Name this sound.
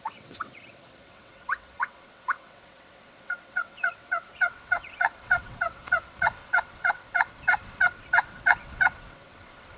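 turkey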